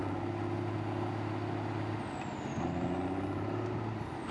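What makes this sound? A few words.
truck engine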